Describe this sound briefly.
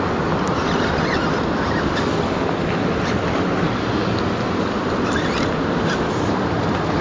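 Steady rush of river current running over rocks, with a few faint scattered ticks.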